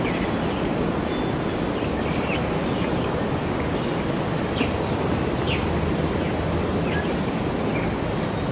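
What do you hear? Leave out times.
Steady outdoor ambience: an even rush of background noise with faint, short bird chirps scattered throughout.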